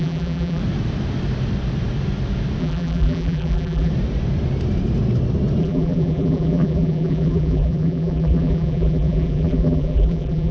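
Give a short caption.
Embraer ERJ-175's General Electric CF34-8E turbofans spooling up to takeoff thrust, heard from inside the cabin.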